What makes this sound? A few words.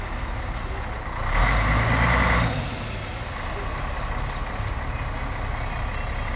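truck engine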